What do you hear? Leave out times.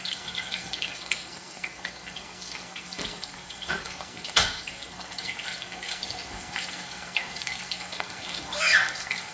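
Green plantain pieces frying in about half an inch of hot oil: a steady sizzle with fine crackling.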